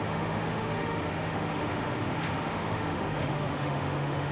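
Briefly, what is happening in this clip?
Tractor engine running steadily, heard from inside the cab while driving.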